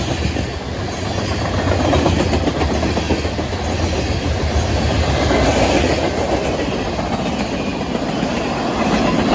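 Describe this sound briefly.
Freight train cars, mostly covered hoppers, rolling past close by.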